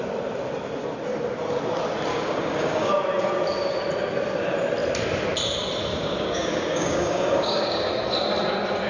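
Ambience of an indoor futsal hall: indistinct voices and a ball bouncing on the court, with many short high shoe squeaks on the floor, all echoing in the large hall.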